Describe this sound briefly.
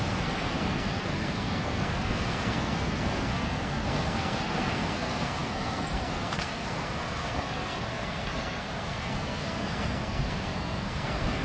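Ocean surf breaking and washing up the beach in a steady wash of noise, with wind buffeting the microphone in a low rumble.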